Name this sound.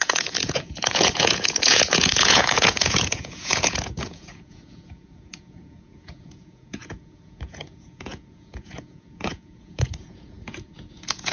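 card pack wrapper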